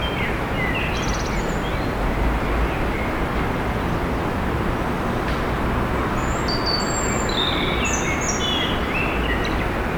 Innstraße, Innsbruck, Österreich - Morgenstimmung im Waltherparkpark
vogelweide, waltherpark, st. Nikolaus, mariahilf, innsbruck, stadtpotentiale 2017, bird lab, mapping waltherpark realities, kulturverein vogelweide, vogelgezwitscher, autos fahren vorbei
Innsbruck, Austria, March 2017